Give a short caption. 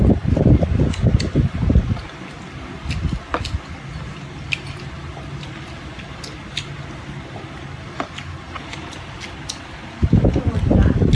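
Chopsticks clicking lightly and now and then against bowls and plates during a meal.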